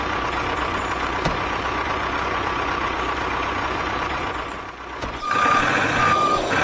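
Vehicle engine sound running steadily, then a reversing alarm beeping four times, about two beeps a second, starting about five and a half seconds in.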